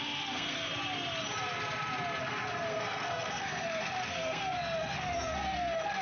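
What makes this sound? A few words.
siren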